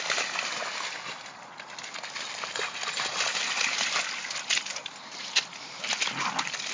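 Dogs splashing and running through a shallow muddy puddle: irregular splashes and the slap of paws on wet mud.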